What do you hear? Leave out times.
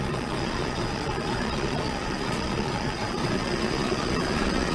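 An engine idling steadily, a continuous low drone with a thin steady high whine over it.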